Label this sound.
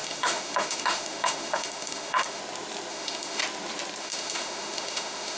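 frying pan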